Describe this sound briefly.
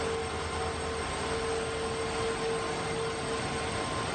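WDG4 and WDM3D diesel locomotives of a multi-locomotive freight train passing close by with their engines working. Over the heavy engine rumble there is a steady, high turbocharger whine, the "jet sound" of the EMD locomotives.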